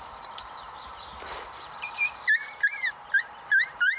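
About two seconds in, a rapid string of about ten short, high coyote-style yips and whines begins, each one swooping up or down in pitch; they are loud and continue to the end.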